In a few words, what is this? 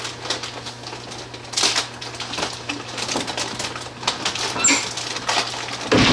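departure bell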